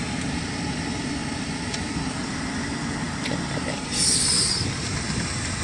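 Car cabin at low driving speed: a steady low engine and road rumble. About four seconds in, a brief loud hiss cuts in for under a second.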